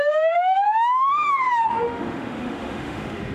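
Ambulance siren wailing: one long rising sweep that turns and starts to fall, cut off abruptly a little under two seconds in. After it, steady street and traffic noise.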